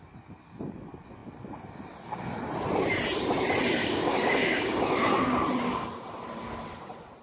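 Electric push-pull train of PESA double-deck coaches passing close at speed. The rumble of wheels on rail builds, is loudest for about three seconds with a few short steady tones within it, eases off, then cuts off suddenly near the end.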